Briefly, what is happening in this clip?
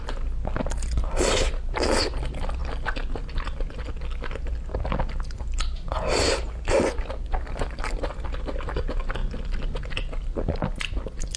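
A person chewing and biting mouthfuls of food close to the microphone, with sharp bites and wet mouth clicks at irregular intervals.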